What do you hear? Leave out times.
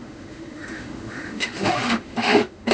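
A perforated steel skimmer clinking and scraping against the side and bottom of a metal pot in irregular knocks, as gond (edible gum) is stirred and scooped out of hot ghee.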